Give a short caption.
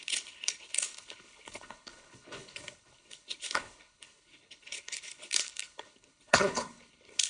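Close-up chewing and smacking of a mouthful of king crab meat, with crunching and crackling as crab shell is broken apart by hand.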